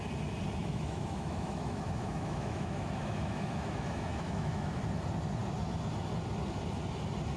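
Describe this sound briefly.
Steady, loud jet aircraft noise on an airport apron: an even roar with a faint high whine mixed in, holding level with no sharp events.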